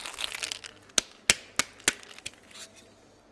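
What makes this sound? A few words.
ice cubes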